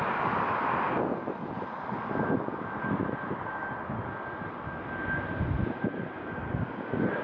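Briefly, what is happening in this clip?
Aircraft engines running as a plane passes.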